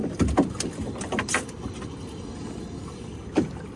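Knocks and splashes on a small wooden fishing boat riding choppy water, over a steady low rumble. The knocks come in a quick run for the first second and a half, with one more about three and a half seconds in.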